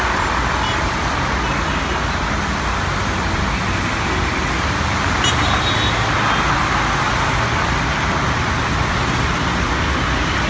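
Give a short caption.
Jet airliner landing, its engines a steady roar mixed with road traffic noise.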